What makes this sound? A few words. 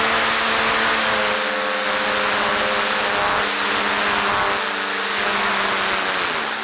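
electric motor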